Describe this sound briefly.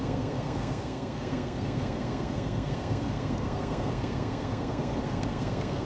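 Steady road and engine noise heard inside the cabin of a 2003 Acura MDX cruising at highway speed: an even, low rumble of tyres and drivetrain.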